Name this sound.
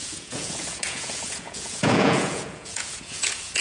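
spray can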